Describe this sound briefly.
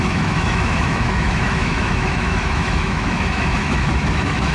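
Empty open-top coal cars of a freight train rolling past, a steady noise of wheels on the rails.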